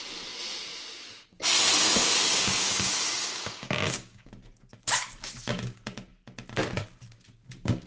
Sound effects > Natural elements and explosions
Inflating balloon and tying knot 1
Subject : A dude Inflating a balloon. Then tying a knot (over two fingers, pinch it, pass the band over) Date YMD : 2025 July 25 Location : Indoors. Rode NT5 with a NT45-o Omni capsule. Weather : Processing : Trimmed and normalised in Audacity.
ballon, Balloon, baloon, blowing, FR-AV2, human, indoor, inflate, Inflating, knot, male, mouth, NT45-o, NT5-o, NT5o, omni, omni-mic, Rode, rubber, Tascam, tying, unprocessed